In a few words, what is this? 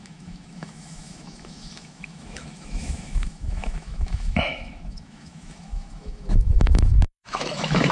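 water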